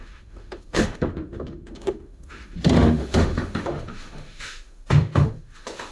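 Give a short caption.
A series of irregular thuds and knocks, some sharp and some dull, with no steady rhythm.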